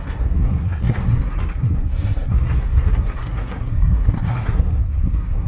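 Wind buffeting the microphone in a steady low rumble as a Schwinn Boundary mountain bike rolls down a dirt singletrack, with short clicks and rattles from the bike over the bumpy trail.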